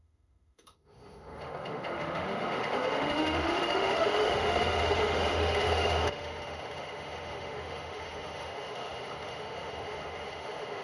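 Centec 2B milling machine switched on with a click about a second in. The horizontal spindle spins up with a rising whine and settles into steady running in fast speed and middle gear, the cutter turning free. The level drops abruptly about six seconds in and the running carries on.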